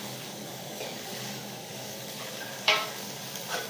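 Winged termites (aku) frying without oil in a large aluminium pot, stirred with a wooden spatula: a steady low sizzle with the scrape of stirring. One sharp, louder sound about three seconds in.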